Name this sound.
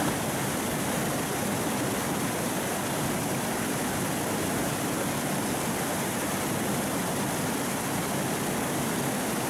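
stream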